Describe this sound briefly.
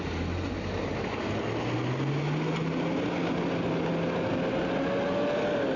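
4x4 pickup truck driving down a rutted mud track toward the listener, its engine growing steadily louder as it nears.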